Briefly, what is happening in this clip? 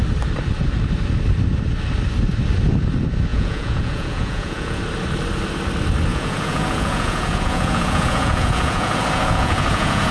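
4x4 vehicle driving on a gravel track. Its engine and tyres grow louder and higher in pitch as it approaches.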